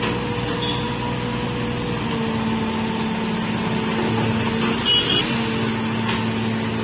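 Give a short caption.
Tata Hitachi mini excavator's diesel engine running steadily as it climbs onto a truck bed, its hum shifting in pitch now and then as the machine is worked.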